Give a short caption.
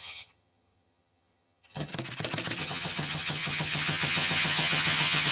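Small metal screws, nuts and vintage Meccano parts tipped out of a bowl into a plastic colander.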